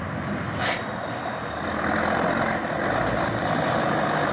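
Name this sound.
truck engine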